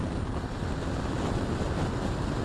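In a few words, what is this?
car wind noise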